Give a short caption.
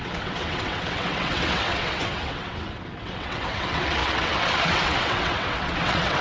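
OO gauge model train running on the layout track.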